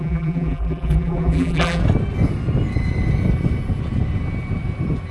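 Case IH Magnum 380CVT tractor running while the folded wing of a John Deere 2510H anhydrous ammonia toolbar unfolds, with a steady rumble from the moving steel frame. A short hiss comes about one and a half seconds in.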